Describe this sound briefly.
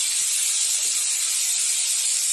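Onions, tomatoes and green chillies sizzling in hot oil in a kadai while ginger-garlic paste is stirred in with a spatula.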